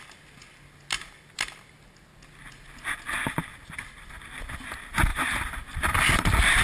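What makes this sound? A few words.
paintball gun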